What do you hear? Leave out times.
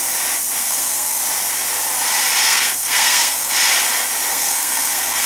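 Iwata Eclipse HP-CS airbrush spraying acrylic paint at about 1 bar.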